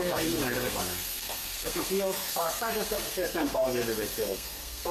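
A shrimp, zucchini and tomato sauce sizzling in a stainless frying pan while a spatula stirs and scrapes through it.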